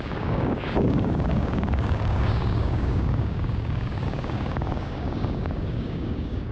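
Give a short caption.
Airflow buffeting a helmet camera's microphone under an open parachute canopy.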